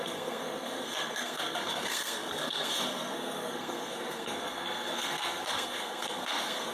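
Steady room hum with a handful of light, sharp clicks and knocks scattered through it, the loudest a little under five and a half seconds in and again about a second later.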